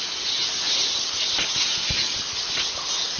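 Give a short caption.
Angle grinder running against an A36 steel plate, grinding off the mill scale: a steady high whine over a harsh scraping hiss, with several brief dips as the disc lifts off the metal.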